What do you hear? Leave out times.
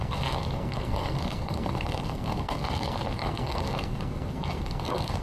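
Thin plastic bag crinkling and rustling as fingers pick and pull at it to get it open, with a few sharper clicks.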